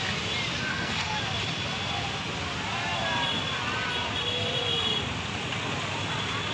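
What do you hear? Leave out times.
Busy road traffic: the engines and tyre noise of cars, trucks and motorbikes moving slowly in a crowded procession. People's voices call out over it, and short high steady tones sound now and then.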